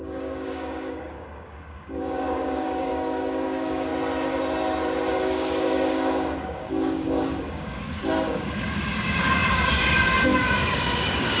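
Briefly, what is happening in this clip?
Norfolk Southern freight train's horn sounding several blasts, the last one falling in pitch as the locomotives pass. This gives way to the steady rumble of the diesel locomotives and the clatter of loaded ethanol tank cars rolling over the rail joints.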